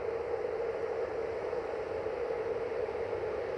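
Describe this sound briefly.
Electroputere LE5100 class 41 electric locomotive rolling slowly in at the head of a passenger train, giving a steady whirring drone with a humming tone that grows gradually louder as it draws near.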